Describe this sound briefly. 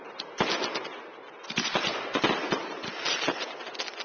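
Aerial fireworks bursting overhead: a run of sharp bangs in irregular clusters, several in quick succession, over a steady background hiss.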